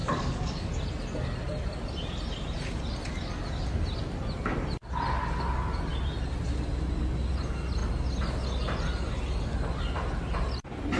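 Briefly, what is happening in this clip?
Small birds chirping and calling over faint outdoor background noise.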